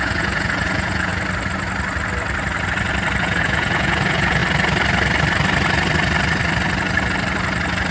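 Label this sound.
locomotive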